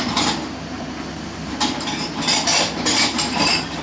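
Kitchen clatter: dishes and metal utensils knocking and clinking together. A run of sharp knocks, several with a brief ring, comes more often in the second half.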